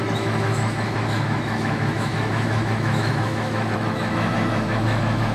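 Clay brick extruder and its feed conveyor running: a steady, loud mechanical drone with a strong electric-motor hum, and faint clicks repeating every half second or so.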